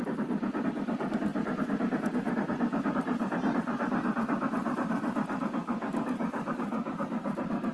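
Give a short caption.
G-scale garden railway model train rolling past close by: a steady rumble of wheels on the track with a fast, even clatter.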